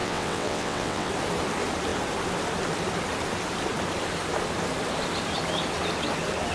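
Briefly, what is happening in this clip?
Small waterfall cascades on a rocky mountain creek, the water rushing and splashing in a steady, even roar.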